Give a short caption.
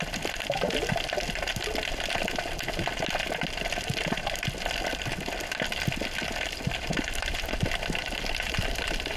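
Underwater ambience picked up by a submerged camera: a steady hiss scattered with many faint clicks.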